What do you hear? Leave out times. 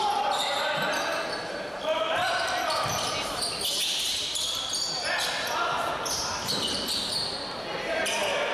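Live basketball game court sound in a large echoing hall: the ball bouncing on the wooden court among indistinct shouts from players and spectators.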